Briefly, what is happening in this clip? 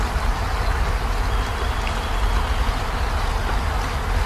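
Steady hiss, like rain or background noise.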